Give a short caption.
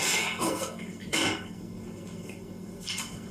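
Metal kitchenware clattering: a few knocks and clinks of pots and utensils.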